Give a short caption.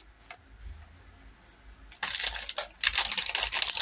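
Rustling and light clicking of small craft pieces being handled and sorted, in two spells with a short lull between.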